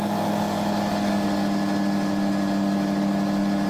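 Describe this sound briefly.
Xenon 4 XL gyroplane's engine and pusher propeller heard from inside the cockpit, running with a steady, loud drone through the takeoff and climb-out.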